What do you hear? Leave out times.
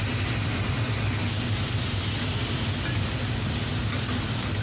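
Egg fried rice sizzling on a steel teppanyaki griddle, the sizzle rising as soy sauce hits the hot plate. Metal spatulas scrape and click against the griddle a few times as the rice is chopped and turned, over a steady low hum.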